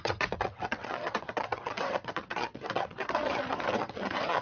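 Two Beyblade Burst spinning tops whirring and grinding in a plastic stadium, with rapid repeated clacks as they collide.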